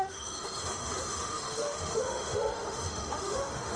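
Brass harness bells on a pair of draught horses jingling as the horses pull a wagon along the street.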